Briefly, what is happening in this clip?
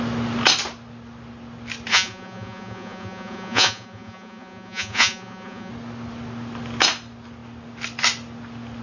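S/R Industries Series 1900 spring airsoft pistol being fired repeatedly.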